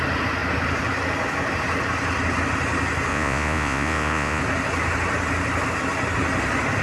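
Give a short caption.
A truck crane's diesel engine running steadily while the crane holds a heavy tank on its hook.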